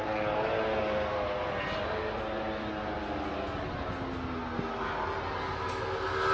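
Racing motorcycle engines on the circuit: a high engine note falls slowly in pitch and fades as a bike draws away, then near the end a louder engine note rises in pitch as another bike comes up.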